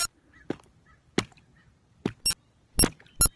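Thin lake ice cracking under a foot pressing on it: about seven sharp, separate cracks, irregularly spaced, with near quiet between.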